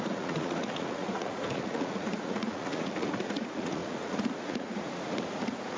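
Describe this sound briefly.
Washed-up plastic jerry cans and buckets struck with sticks as improvised drums: a fast, uneven run of knocks and low thuds, over the steady wash of surf.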